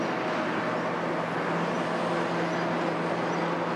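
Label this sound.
excavator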